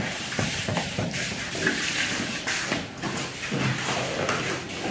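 Steel hand trowels and a long-handled shovel scraping and spreading wet terrazzo mix over a floor: irregular scrapes with light knocks.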